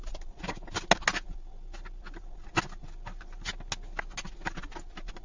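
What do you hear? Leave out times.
Irregular clicks, taps and clatter of plastic router and modem casings and hand tools being handled as the devices are pried apart and disassembled, over a steady low hum.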